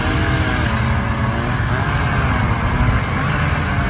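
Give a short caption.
Bucket truck engines running steadily under a low rumble.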